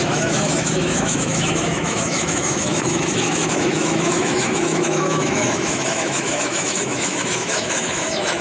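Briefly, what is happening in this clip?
Stiff bristle brush scrubbing soapy metal engine parts on a motorcycle, a steady scratchy rubbing.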